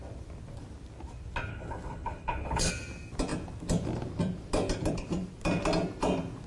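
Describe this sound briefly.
Small hand ratchet clicking in quick uneven runs as bolts on a steel rack bracket are tightened.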